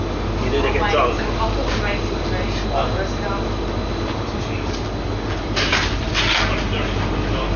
Burgess Road, Southampton, UK - 054 Shopping hum